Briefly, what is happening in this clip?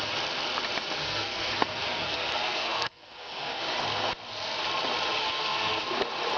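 Tap water running steadily from a bathroom faucet into a sink and over a wet cat lying under the stream.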